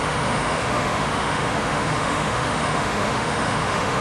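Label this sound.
crawler tractor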